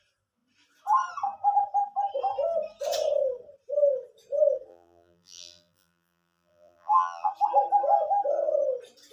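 Caged doves, a Bangkok-strain zebra dove (perkutut) and a derkuku, cooing in duet: two phrases of quick coos, each sliding down into lower, longer coos, starting about half a second in and again about six and a half seconds in.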